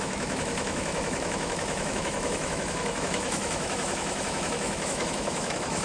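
Mahindra Jivo 245 DI 4WD mini tractor's two-cylinder diesel engine running steadily, under way in third gear, with wind rushing over the microphone.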